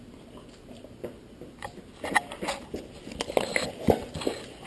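A dog snapping a treat from a hand and crunching it: a run of short, sharp crunches and clicks starting about two seconds in.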